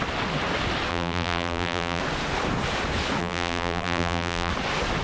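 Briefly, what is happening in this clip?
Wind buffeting the microphone over water rushing and splashing along a Melges 24 sailboat's hull as it sails fast.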